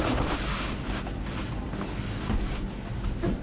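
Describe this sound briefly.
Bedding being handled on a sleeper-train bunk.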